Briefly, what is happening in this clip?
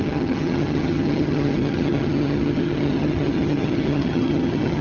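Steady cabin noise of a Boeing 757-300 airliner on final approach, heard inside the cabin over the wing: jet engine hum and airflow.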